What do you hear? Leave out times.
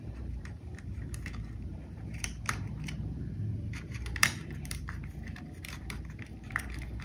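Irregular clicks, taps and rattles of an E88 drone's plastic body and arms being handled and worked apart by hand, over a low steady hum.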